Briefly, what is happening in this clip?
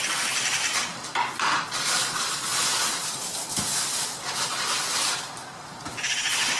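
Eurasian magpies giving harsh chattering rattles in long bouts.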